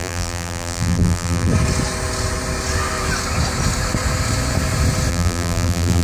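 Mobile crane's diesel engine running steadily as it holds a suspended prefabricated building module, a low rumble with a louder surge about a second in. A thin steady whine joins in just under two seconds in and holds.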